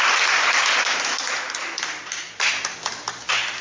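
Audience applauding: a dense patter of many hands clapping, loudest at first and thinning out over the next few seconds.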